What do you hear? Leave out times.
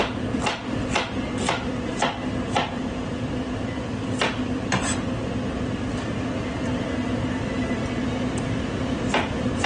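Cleaver chopping a red onion on a plastic cutting board.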